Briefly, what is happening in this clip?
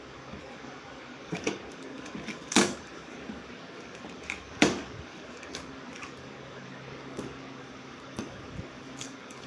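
Cardboard box and its plastic wrapping and tape being handled and torn open: irregular rustling and tearing with scattered sharp knocks and taps.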